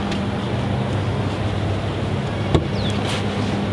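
Steady low mechanical drone with a hum, of the kind made by traffic or air-conditioning plant, with one sharp click about two-thirds of the way through.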